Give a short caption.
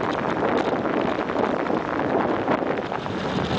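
Wind rushing over the microphone of a camera on a moving bicycle, a steady rough rush with a few short knocks from the ride.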